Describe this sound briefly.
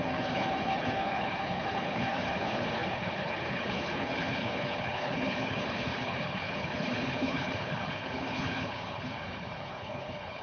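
Passenger train running past along the line.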